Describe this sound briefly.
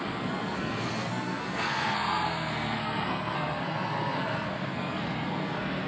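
A single-deck bus's diesel engine running as the bus drives up close and passes, with general street traffic noise.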